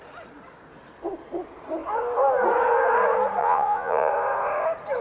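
A pack of hare hounds giving tongue while hunting. A few short yelps come about a second in, and from about two seconds many hounds bay together in a dense, continuous chorus.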